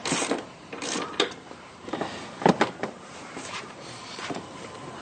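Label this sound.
car seat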